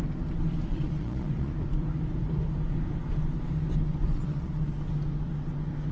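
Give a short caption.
A car driving, heard from inside the cabin: a steady low engine hum over road rumble.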